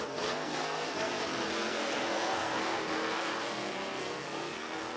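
Two drag-race cars launching from the start line and accelerating hard down the strip, engine pitch climbing.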